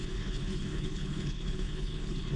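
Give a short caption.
Engine and propeller of a Volksplane VP-2 homebuilt light aircraft running steadily at power, heard from inside the cockpit during the takeoff run on skis and the climb-out.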